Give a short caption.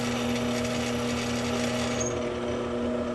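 Benchtop drill press running with a steady motor hum while a bit drills slowly through a stainless steel low-profile gas block into an AR-15 barrel, lubricated with cutting oil.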